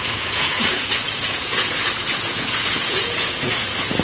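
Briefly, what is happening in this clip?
Steady hiss of water spray falling like rain onto the pool and wet pavement, with a few short splashes.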